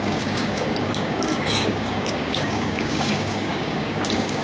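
Fingers squishing and mixing rice with dal on a steel plate, with scattered small wet clicks, and soft chewing.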